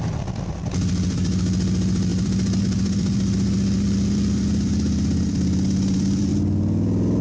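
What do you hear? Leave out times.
Tuned, turbocharged car engine heard from inside the cabin under hard driving, its pitch rising and falling several times as it revs and shifts through the gears.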